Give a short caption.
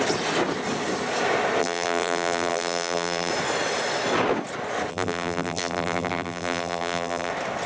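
Canadian Pacific freight train's diesel locomotives and cars rolling past on the rails.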